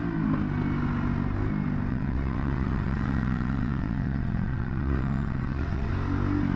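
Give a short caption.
A 50 cc Kuba Blueberry scooter's engine running through an aftermarket Akrapovic exhaust while riding. Its pitch falls and rises several times as the throttle is eased and opened again.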